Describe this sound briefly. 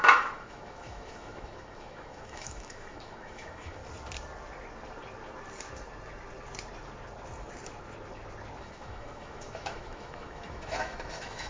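Soft clinks and taps of a plastic container and hands against an aluminium pot as coconut-spice paste is shaken onto boiled tapioca.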